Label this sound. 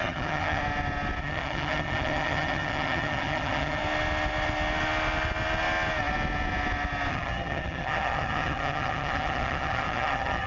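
motorcycle engine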